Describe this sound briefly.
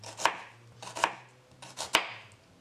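Kitchen knife slicing an onion into thin strips on a wooden cutting board.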